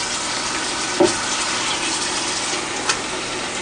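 Onions frying in ghee in an Instant Pot on sauté, a steady sizzle, with a single knock about a second in as marinated chicken is added.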